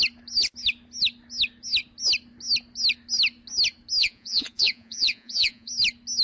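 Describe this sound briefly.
A chick peeping nonstop.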